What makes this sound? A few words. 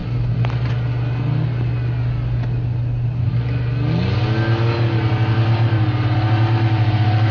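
truck engine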